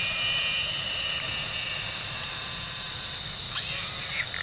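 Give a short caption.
Steady high-pitched hiss from the thermal riflescope's built-in recorder.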